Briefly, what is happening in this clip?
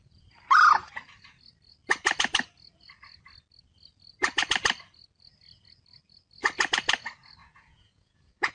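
Common moorhen (Gallinula chloropus) giving its harsh fighting call.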